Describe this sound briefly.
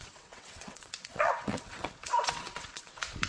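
Hooves of a ridden mule stepping through deadfall and brush in timber, with repeated sharp knocks and cracks among the footfalls.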